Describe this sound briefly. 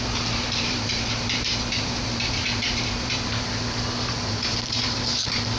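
Vintage Creators Inc rain lamp running.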